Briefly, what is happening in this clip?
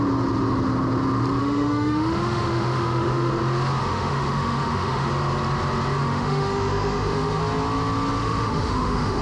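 Semi late model race car's V8 engine at racing speed.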